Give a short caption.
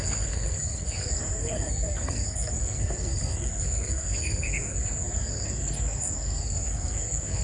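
Insects chirping in a steady high-pitched chorus with a faster pulsing trill beneath it, over a low rumble.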